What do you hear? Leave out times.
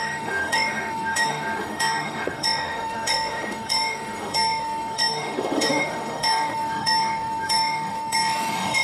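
An approaching CN freight train with its diesel locomotives.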